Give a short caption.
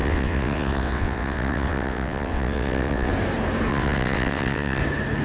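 Steady rumble of road traffic on a city street.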